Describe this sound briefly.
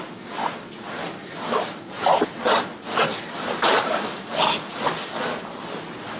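Irregular light clicks and knocks from a flatland BMX bike being spun and balanced on a carpeted floor.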